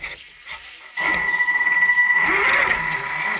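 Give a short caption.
Electric whine from a scale RC crawler's motor and speed controller as it drives over dirt and leaves.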